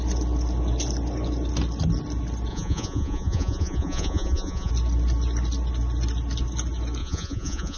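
Common marmoset giving short, very high-pitched chirps, about five of them spaced irregularly, one paired with a soft knock about one and a half seconds in.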